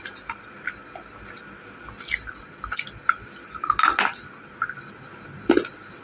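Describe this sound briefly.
A person biting and chewing slate pencils close to the microphone: irregular crisp crunches that come in short clusters with pauses between.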